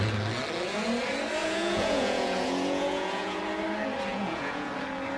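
Drag cars launching off the start line at full throttle. One is a VW Beetle. The engine pitch climbs, drops at a gear change about one and a half seconds in, then holds steady as the cars run down the strip.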